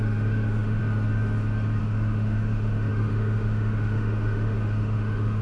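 Case IH MX240 tractor's diesel engine running at a steady pitch while travelling on the road, heard inside the cab.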